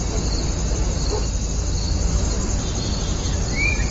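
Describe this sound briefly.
Insects trilling steadily, high-pitched.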